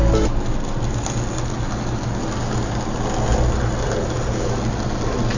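Perforated tear strip being pulled along the edge of an Apple iMac's cardboard box: a continuous crackling rip of cardboard, starting about half a second in.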